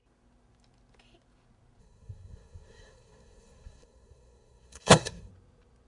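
One loud, sudden thud about five seconds in: a stack of paperwork slammed down into a wire-mesh desk in-tray. Before it, faint room hum with a few small knocks and rustles.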